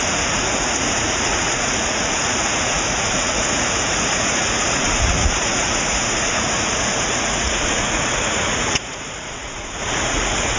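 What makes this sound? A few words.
stream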